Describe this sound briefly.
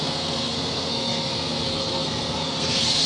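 A few small metal clicks.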